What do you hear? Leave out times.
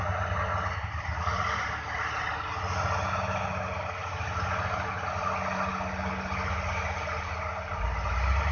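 Heavy diesel dump trucks and a bulldozer running and manoeuvring: a low engine rumble that swells and fades as the machines move.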